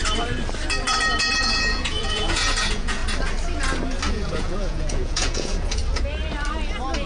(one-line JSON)
{"title": "paris, noisiel, regular outdoor market", "description": "walk thru a big regular outdoor market with all kinds of goods, sold by mostly african french people\ninternational cityscapes - social ambiences and topographic field recordings", "latitude": "48.84", "longitude": "2.62", "altitude": "96", "timezone": "Europe/Berlin"}